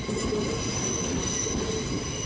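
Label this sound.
train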